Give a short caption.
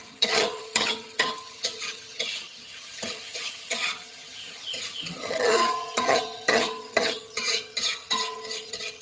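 Sliced shallots, garlic, chillies and tomato sizzling in oil in a metal wok while a metal spatula scrapes and taps against the pan, with many quick clicks and scrapes and the wok ringing at times. The seasoning is being sautéed until fragrant.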